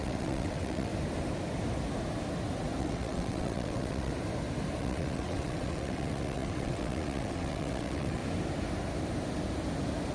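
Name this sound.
weir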